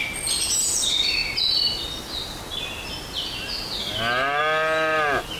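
Birds chirping, then a cow moos once about four seconds in, one drawn-out call a little over a second long and the loudest sound here.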